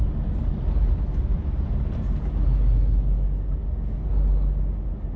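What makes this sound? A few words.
truck engine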